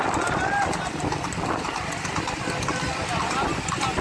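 Horse hoofbeats clattering quickly on a paved road as horse carts race, with men's voices shouting over a steady low rumble.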